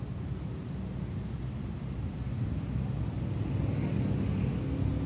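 Steady low rumble of road traffic, growing a little louder about halfway through.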